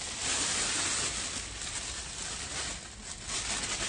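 Clear plastic bag crinkling and rustling as sauce-coated pieces of belly pork are shaken out of it into a frying pan. The rustling is loudest about a second in.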